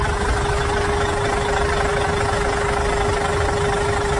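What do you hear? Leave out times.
Engine idling sound with a steady hum.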